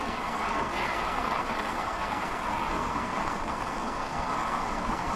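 Steady rolling noise of an e-bike's tyres on packed snow and ice, an even rush with no breaks.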